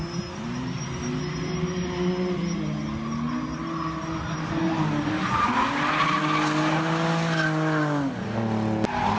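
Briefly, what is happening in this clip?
Drift cars at full throttle sliding through a corner, their engines revving hard with the pitch swinging up and down again and again, over the steady hiss and squeal of spinning tyres.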